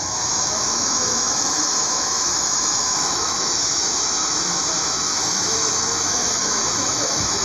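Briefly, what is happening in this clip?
Handheld hair dryer running steadily, a constant airy hiss, as it blow-dries damp hair.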